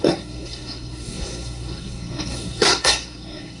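Plastic spice jar of onion powder being handled: a sharp click about a quarter second in, then two quick clicks close together near three seconds.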